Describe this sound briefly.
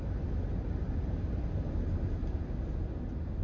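Road and tyre rumble heard from inside a 2022 Tesla Model Y Long Range electric SUV on the move.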